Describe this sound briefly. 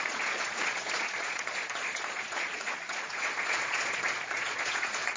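Audience applauding steadily, a roomful of people clapping to welcome a speaker to the stage.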